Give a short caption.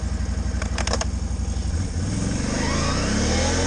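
Can-Am Outlander ATV engine pulling through deep fresh snow.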